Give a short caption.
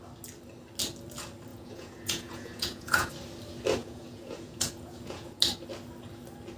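Eating rice by hand: scattered, irregular small wet clicks and squishes as fingers work rice and fried fish on a plate, mixed with mouth sounds of chewing. A faint steady low hum underneath.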